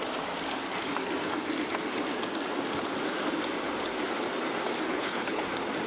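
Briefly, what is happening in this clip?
Large-scale model train running on brass track, its motor and gears whirring and its wheels clicking steadily over the rails.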